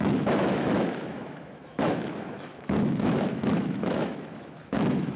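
Mascletà firecrackers strung on ropes going off: a dense crackle of bangs with sudden louder blasts every second or two, each dying away over about a second. Recorded on a Super 8 magnetic sound track.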